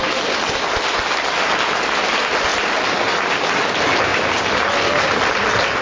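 Audience applauding steadily after a dance performance. The applause cuts off suddenly at the end.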